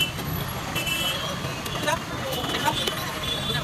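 Busy open-air market sound: a steady low rumble of traffic under people talking, with a few sharp knocks from a knife chopping fish on a wooden block.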